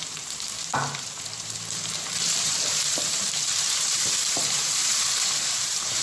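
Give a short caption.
Onions, freshly added tomatoes and green chillies sizzling in hot oil in a kadhai and stirred with a wooden spatula: a steady frying hiss.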